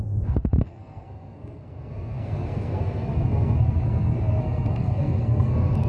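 Bus cabin rumble: the bus's engine and road noise, a steady low drone. A short rattle sounds just before half a second in; the drone then dips and grows louder from about one and a half seconds in, holding steady to the end.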